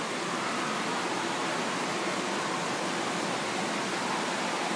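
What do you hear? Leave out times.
Indoor water park din: a steady rush of moving water from the pools and water features, with faint scattered voices of the swimmers beneath it.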